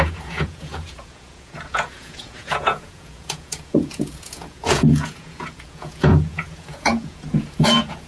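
A series of separate short knocks and clicks, about a dozen at irregular spacing, the loudest about five and six seconds in.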